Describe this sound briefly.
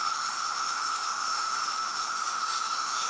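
Two-tier garden fountain splashing steadily, water pouring from the upper bowl into the basin below.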